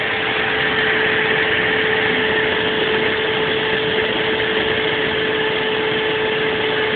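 Prusa Mendel i2 3D printer's Y-axis stepper motor running at a steady speed with a steady whine, stopping near the end. Under it, a constant hiss.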